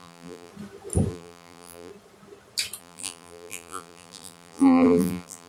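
Shell of a cooked shrimp being peeled by hand, a run of small crackling clicks in the second half, after a couple of soft thuds. About four and a half seconds in, a short voice sound falls in pitch.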